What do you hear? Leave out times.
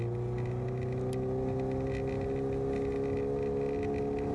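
2004 Mitsubishi Lancer Ralliart's four-cylinder engine, heard from inside the cabin, pulling away from a stop.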